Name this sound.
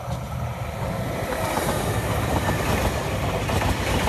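train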